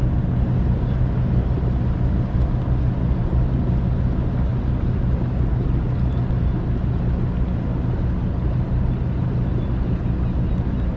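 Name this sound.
boat motor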